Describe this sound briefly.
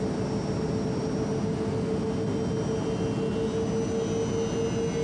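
Learjet cabin in flight: a steady rushing jet-engine drone with a whining tone that rises slowly in pitch.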